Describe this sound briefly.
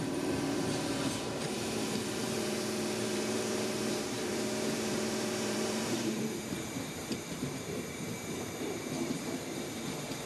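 Container freight train's Koki flatcars rolling past close by, wheels rumbling and clattering on the rails.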